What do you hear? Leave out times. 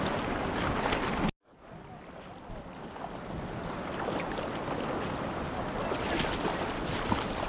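Water sloshing and splashing, with wind noise on the microphone.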